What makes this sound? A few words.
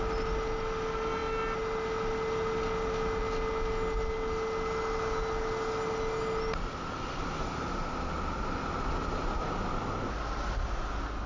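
asphalt paver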